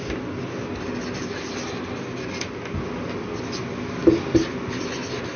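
Marker pen writing on a whiteboard: faint strokes and squeaks as words are written, with two short louder ticks about four seconds in.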